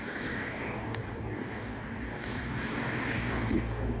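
Motor vehicle traffic running nearby: a steady low hum that comes in about a second in and builds, over a general noise haze.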